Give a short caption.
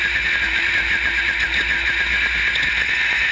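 Off-road race buggy's engine running at speed, loud and close to the onboard camera.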